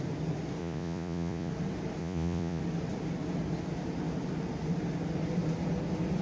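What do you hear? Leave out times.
Industrial hot-air popcorn production line running: the popping machine and its conveyor belts make a loud, steady mechanical rush over a constant low hum.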